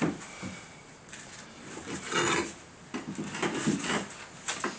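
Century-old French cement tiles being handled and set down on a floor: short knocks and scrapes as tile meets tile and floor, with a longer scrape about two and a half seconds in and a quick run of knocks after it.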